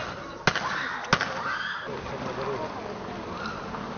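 Three sharp cracks at an even pace, about two-thirds of a second apart, followed by a murmur of voices outdoors.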